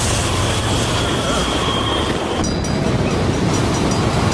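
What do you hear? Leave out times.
Blizzard wind blowing hard against the microphone.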